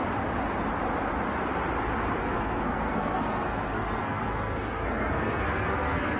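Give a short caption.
Steady traffic noise from cars and vans passing on a busy multi-lane road.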